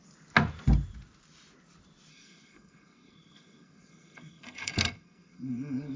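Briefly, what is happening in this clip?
A few sharp knocks and thumps.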